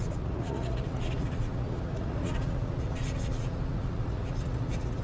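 Marker pen writing on a sheet: a run of short scratching strokes as letters are drawn, over a steady low hum.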